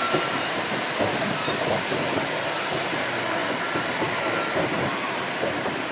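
Narrow-gauge passenger cars rolling across a wooden trestle, their wheels giving a steady high-pitched squeal that steps up slightly in pitch about four seconds in, over the rolling rumble of the wheels on the rails.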